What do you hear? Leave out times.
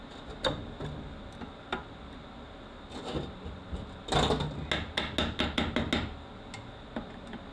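Sharp metal clicks and taps of hand tools on transmission internals as a snap ring and return spring come out of a Toyota U660E transaxle: scattered single clicks.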